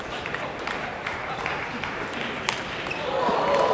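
A table tennis ball struck back and forth in a rally: irregular sharp ticks of the celluloid-plastic ball on bats and table, over a murmur of spectator voices in a large hall. Near the end the voices grow louder.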